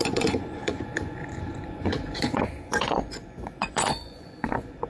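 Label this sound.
router bit change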